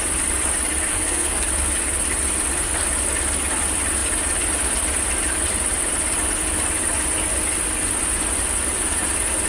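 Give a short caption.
Crickets chirping in a continuous high-pitched chorus, with a low steady hum underneath from a Sulzer-engined Electroputere LDE diesel locomotive standing with its engine running.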